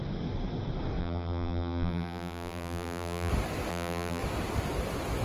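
River water rushing steadily through whitewater rapids, with gusts of wind buffeting the microphone.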